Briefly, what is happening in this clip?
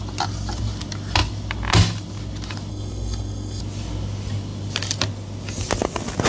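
A handheld VCR remote control being handled: scattered small plastic clicks and taps.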